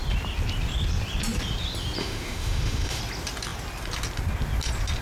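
Birds chirping over a steady low rumble, with a few sharp ticks scattered through.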